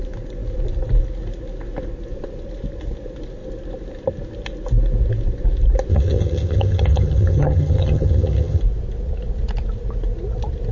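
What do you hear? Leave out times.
Underwater sound taken through a submerged camera.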